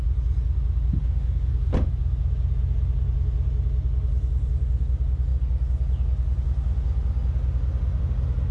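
2012 GMC Sierra 2500HD's 6.0L Vortec gas V8 idling with a steady low rumble. A single sharp click about one and a half seconds in.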